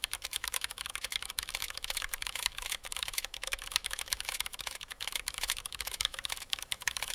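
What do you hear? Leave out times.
Typing on a Mistel Barocco MD600 split mechanical keyboard with Cherry MX Brown switches and thick PBT keycaps. The tactile switches have no audible click.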